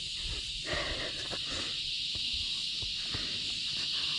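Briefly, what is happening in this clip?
Hands and shoes scuffing and tapping on bare rock during a scrambling downclimb.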